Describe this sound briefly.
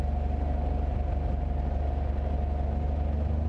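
Single piston engine and propeller of a small high-wing plane, heard from inside the cabin, running steadily while taxiing.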